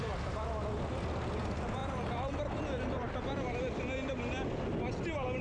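A man talking in Malayalam over steady wind rush on the microphone and the running of the two-wheeler he is riding pillion on.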